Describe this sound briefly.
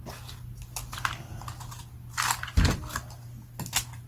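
Hands handling a plastic dinosaur action figure and its cardboard and plastic packaging: scattered small clicks, taps and rustles.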